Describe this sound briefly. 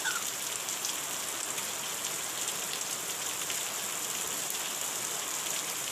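Steady rain falling.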